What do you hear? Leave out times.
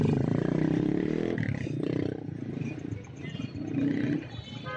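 Motorcycle engines running close by in a busy street, over the chatter of many people talking at once.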